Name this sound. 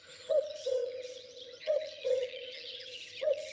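bird calls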